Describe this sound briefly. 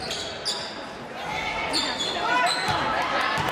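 Gym crowd chatter echoing in a large hall during a basketball game, with a basketball bouncing on the wooden court and short knocks throughout.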